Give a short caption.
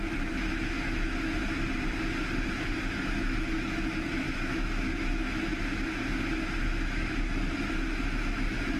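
Van's RV-7's 200 hp Lycoming IO-360-A1A four-cylinder engine and propeller running steadily in flight.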